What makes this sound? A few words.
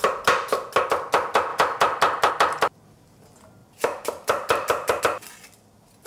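knife chopping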